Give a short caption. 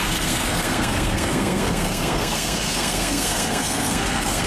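Container freight train hauled by an E.484 Traxx electric locomotive rolling through.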